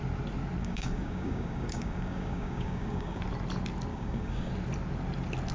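Steamed snow crab leg shell snapped apart by hand: a sharp crack right at the start and another about a second later, then softer clicks as shell pieces are picked away.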